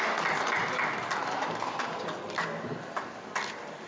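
Scattered hand clapping, a few claps a second, thinning out and fading over the first couple of seconds, then a couple of isolated sharp clicks.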